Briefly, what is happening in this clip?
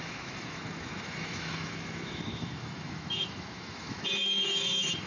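Street traffic passing.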